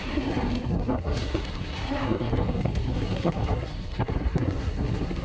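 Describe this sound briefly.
A mountain bike descending a rough dirt bike-park trail: continuous wind noise on the microphone over tyre noise, with frequent rattles and knocks from the bike over the rough ground.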